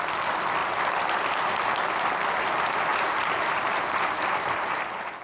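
Audience applauding steadily, then cut off suddenly near the end.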